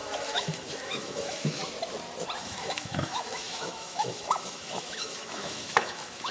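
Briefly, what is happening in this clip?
Large Black pigs, a sow with her nursing piglets, making many short grunts and squeaks.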